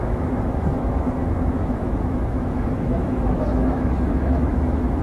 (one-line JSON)
{"title": "berlin, john-foster-dulles-allee: haus der kulturen der welt, restaurantterrasse - the city, the country & me: terrace of the restaurant at house of the cultures of the world", "date": "2011-08-05 23:49:00", "description": "terrace of the restaurant at house of the cultures of the world short before closing time\nthe city, the country & me: august 5, 2011", "latitude": "52.52", "longitude": "13.36", "altitude": "32", "timezone": "Europe/Berlin"}